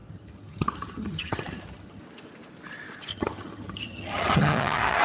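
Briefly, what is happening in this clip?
A tennis rally in a hushed arena.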